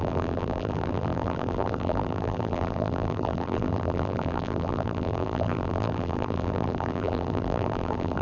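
Water in a small aquarium bubbling and splashing steadily from the aeration, with a low hum underneath.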